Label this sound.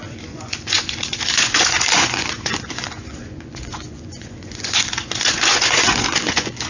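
card pack wrapper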